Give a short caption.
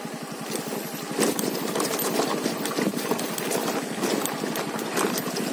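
Motorcycle engine running while riding, its note rising and falling a few times with the throttle, with scattered short knocks.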